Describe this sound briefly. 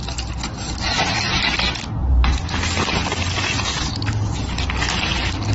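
Aluminium foil crinkling and rustling irregularly as a crumpled foil parcel is pulled open by hand.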